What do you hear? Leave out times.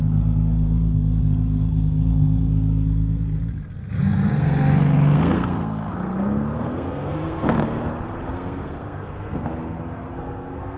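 High-powered cars launching hard from a standing start one after another, each engine note climbing and dropping back at every upshift as the car pulls away, the sound fading into the distance.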